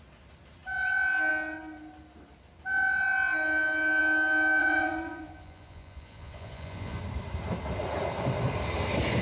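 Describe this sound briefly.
Old Indian Railways EMU local train sounding two horn blasts.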